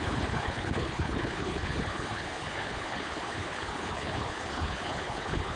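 Steady wash of ocean surf breaking on a sandy beach, with wind gusting on the microphone.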